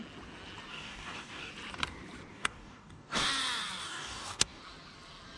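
Baitcasting reel on a cast: the spool whirs as line pays out, its pitch falling as the spool slows over about a second. A few sharp clicks from the reel come before it and one just after.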